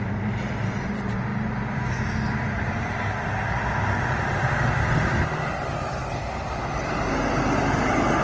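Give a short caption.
Heavy trucks driving past at close range, their diesel engines running and tyres on the road, among them a timber truck with a loading crane and a tractor pulling a curtain-side semi-trailer.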